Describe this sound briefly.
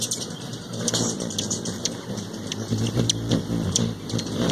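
Several hummingbirds hovering at a nectar feeder, with the buzzing hum of their wings and many quick high-pitched ticks.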